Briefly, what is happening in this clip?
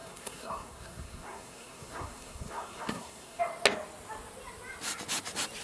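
Wooden hive frames and hive parts being handled.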